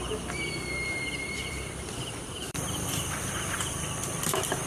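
Outdoor background of insects chirping in short repeated notes over a steady hiss; the background changes abruptly partway through. A brief sharp crackle comes near the end.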